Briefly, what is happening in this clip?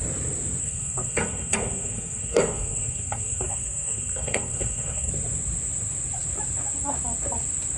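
A flock of Black Australorp chickens clucking softly and sparsely while foraging.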